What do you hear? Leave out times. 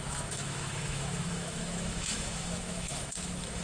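Water spinach stems snapping as they are broken off by hand, about six short, sharp snaps over a steady low hum.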